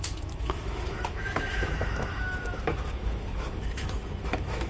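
Scattered light knocks and clicks of a hand tool working at wooden framing in a plywood wall, with a brief thin squeak about two seconds in.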